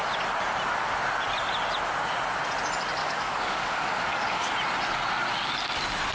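Bald eagle nestling giving faint, high peeping chirps in a few short clusters as it is fed, over a steady rushing background noise.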